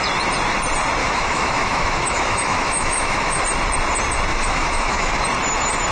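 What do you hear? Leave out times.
Thin, high-pitched calls of small songbirds at intervals, some as short rapid trills, over a steady outdoor hiss.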